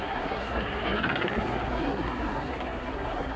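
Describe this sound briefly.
Military helicopter flying at an airshow display.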